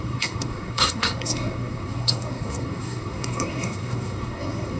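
A few faint clicks from the Osaka OS 550 tripod's plastic head being handled and adjusted by hand, the sharpest about a second in; otherwise near silence.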